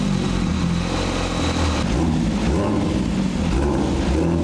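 Porsche 911 S/T's 4.0-litre naturally aspirated flat-six running just after being started, a steady engine note whose pitch shifts a little.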